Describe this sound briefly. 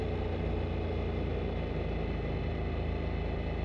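Honda Integra NC750D's parallel-twin engine running, heard from a microphone under the seat.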